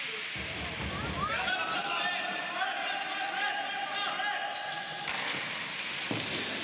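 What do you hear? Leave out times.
Live ball hockey play on a dry indoor rink: sticks and the ball knocking now and then, under constant overlapping shouts from players and spectators, echoing in a large arena.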